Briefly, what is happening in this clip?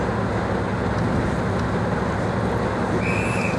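Class 55 Deltic and Class 37 diesel locomotives idling at a standstill, a steady low engine hum.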